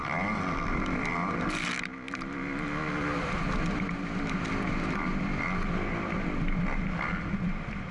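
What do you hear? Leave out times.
Dirt bike engine heard up close from the bike being ridden, revving up and dropping back over and over as the rider works the throttle and gears around a motocross track.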